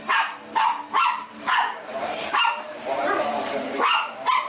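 Dogs barking repeatedly in short, sharp barks, about one every half second, as they play at chasing a laser dot. A longer, lower sound breaks the run of barks midway.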